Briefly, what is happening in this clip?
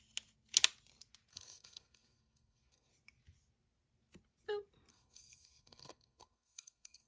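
Nail-stamping tools being handled: scattered small clicks, taps and short scraping rustles from a plastic scraper card, a metal stamping plate and a clear jelly stamper.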